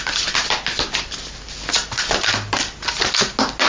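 A deck of Angel Messenger oracle cards being shuffled by hand: a run of quick papery flicks and taps as the cards slide over each other, with a short lull midway and a few sharper snaps near the end.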